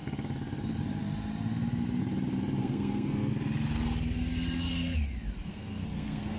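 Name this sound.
motorcycle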